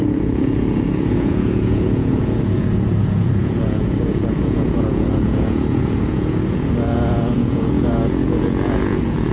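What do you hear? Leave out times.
Steady city traffic noise, mostly motorcycle engines running close by in a stream of scooters and cars.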